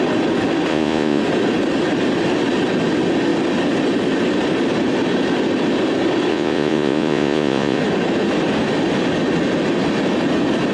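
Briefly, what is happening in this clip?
A freight train of tank cars rolling past close by: a loud, steady rumble of steel wheels on the rails.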